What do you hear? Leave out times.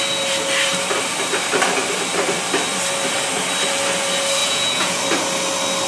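Wet/dry shop vacuum running steadily with a constant whine, its hose sucking dust and lint out of the base of a gas dryer cabinet.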